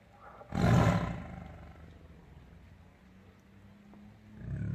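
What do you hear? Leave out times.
Tiger giving angry roars and growls in repeated harsh bursts.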